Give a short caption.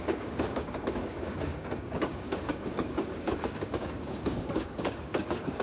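Passenger coaches of an express train rolling past close by: a steady rumble of wheels on rail, with a rapid, irregular clickety-clack of wheels over rail joints.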